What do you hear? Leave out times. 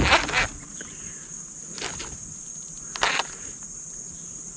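Steady high-pitched insect chorus.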